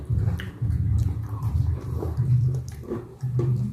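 Close-miked chewing and wet mouth sounds of people eating rice and fried chicken with their hands, with scattered soft clicks and smacks.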